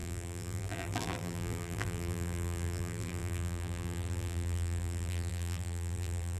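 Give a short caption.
Road traffic passing: a low engine rumble that swells and eases.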